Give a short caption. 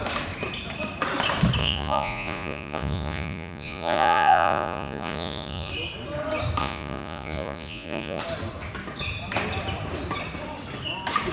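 Badminton play in a sports hall: the sharp cracks of rackets hitting a shuttlecock come irregularly throughout, over the echoing chatter of many voices across the hall.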